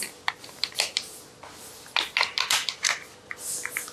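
A scattering of light clicks and taps, about a dozen short ones, most bunched together around the middle, over a faint steady tone.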